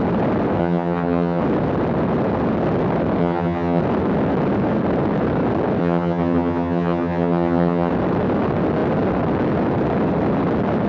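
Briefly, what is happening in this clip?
Mooney M20C light plane in cruise flight: a loud, steady drone of its engine and propeller mixed with wind rushing over the microphone, unchanging throughout.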